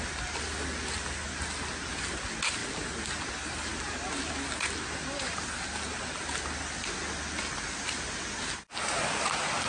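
Outdoor walking ambience: a steady low wind rumble on the microphone, faint distant voices, and a few sharp footstep clicks on the path. A brief break in the sound near the end where the recording cuts.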